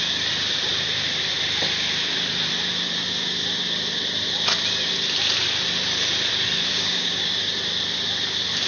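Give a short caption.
Steady insect chorus: a continuous high-pitched buzz with no break, with a few faint clicks and rustles scattered through it.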